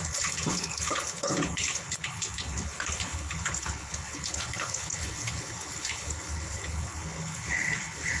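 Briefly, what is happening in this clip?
Curry leaves and fenugreek seeds sizzling and crackling in hot oil.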